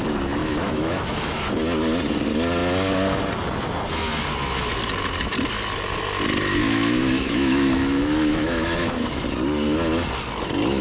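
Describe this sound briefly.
Dirt bike engine running under load on a forest trail, its pitch rising and falling over and over as the throttle is opened and closed.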